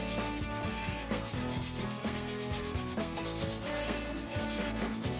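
A sanding sponge rubbed by hand along a wooden axe handle, in rapid, even back-and-forth strokes.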